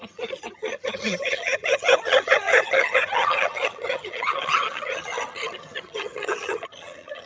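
Young women laughing hard, a rapid run of giggling pulses that is loudest in the middle and dies down near the end.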